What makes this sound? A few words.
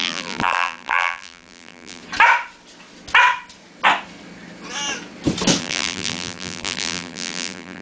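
puppy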